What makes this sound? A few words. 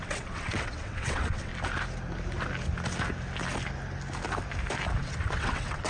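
footsteps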